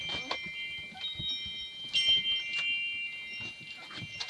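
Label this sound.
chimes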